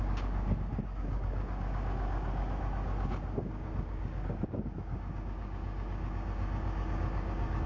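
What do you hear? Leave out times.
Case 1070 tractor's 451-cubic-inch six-cylinder diesel engine running steadily.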